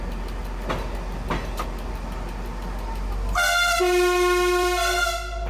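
Railcar horn sounding for about two seconds, a lower second note joining just after it starts, over the steady low drone of the running railcar.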